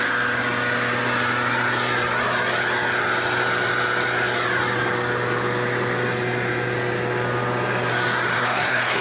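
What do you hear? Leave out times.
Gas-powered backpack leaf blower running steadily with a constant engine hum.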